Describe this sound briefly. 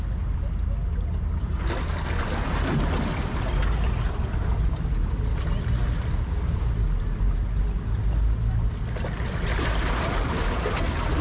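Steady low rumble of wind on an outdoor microphone.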